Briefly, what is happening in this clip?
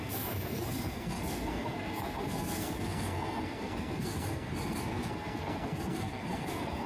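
JR Freight container train's wagons rolling past close by: a steady rumble and clatter of steel wheels on rail.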